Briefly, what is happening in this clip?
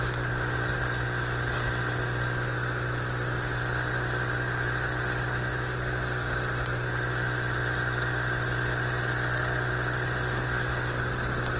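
Outboard motor running steadily, driving an inflatable boat upriver.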